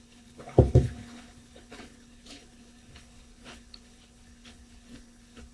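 A sip and gulp from a mug of hot drink about half a second in, followed by faint scattered mouth clicks, over a steady low hum.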